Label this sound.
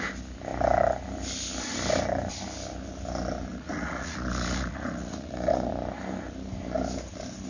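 cat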